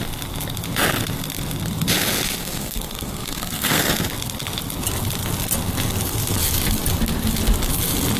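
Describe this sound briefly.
Wood campfire crackling, with many sharp pops.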